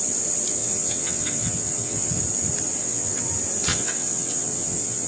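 Steady high-pitched hiss under faint rustling and soft clicks of gloved hands and metal dissecting forceps working the skin off a frog specimen, with one sharper click about four seconds in.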